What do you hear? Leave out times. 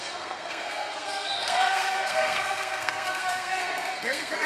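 Live basketball game sound on a hardwood gym court: the ball bouncing and the voices of players and spectators carrying through the hall.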